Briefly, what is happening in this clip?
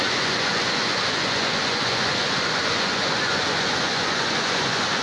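Floodwater rushing in a torrent down a flight of steps: a loud, steady wash of water noise.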